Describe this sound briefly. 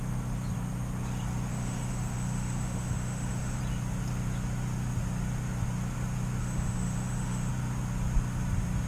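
A steady low mechanical hum.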